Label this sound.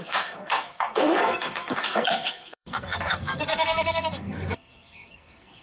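goat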